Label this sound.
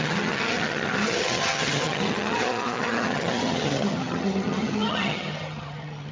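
car engine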